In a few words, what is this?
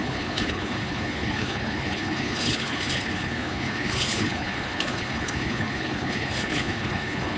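machine hum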